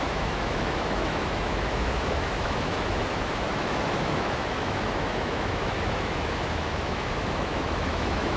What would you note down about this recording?
Waves and tides, Zoom H2n MS+XY